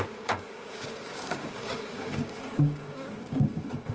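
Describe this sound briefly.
Honeybees buzzing around an open hive, a steady hum, with several sharp knocks as the hive is handled and its galvanized metal roof is set back on.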